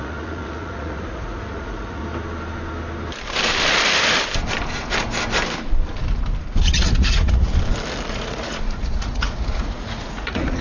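A steady mechanical hum with a few held tones, cut off about two and a half seconds in. Then a loud rustle of a bag being pulled off a bicycle, followed by clicks and rattles of the bike being handled and its wheel turned, with low rumbles in between.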